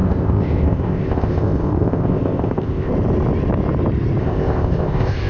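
Small dirt-bike engine running steadily under heavy wind buffeting on the microphone.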